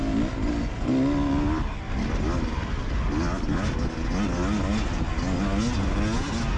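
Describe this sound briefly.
Beta RR 250 Racing two-stroke single-cylinder engine, fitted with an S3 high-compression head, revving hard and easing off again and again under load while ridden, its note rising and falling through the gears.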